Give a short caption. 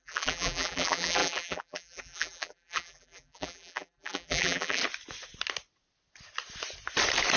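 Plastic and paper packets of horse treats crinkling as they are handled, in irregular spurts with short pauses.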